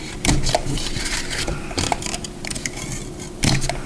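Fast Fuse adhesive applicator being run along cardstock tabs: a faint scratchy rasp with a few sharp clicks, two about half a second in and one near the end.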